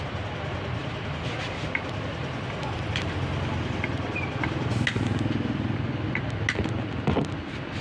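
Steady low hum of a running vehicle engine, with about half a dozen sharp metallic clicks and taps from a screwdriver working on a Honda Accord distributor. The loudest clicks come in the second half.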